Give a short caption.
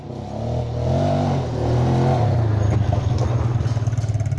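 Quad ATV engine revving and easing off as it is ridden hard over dirt, its pitch and level rising and falling.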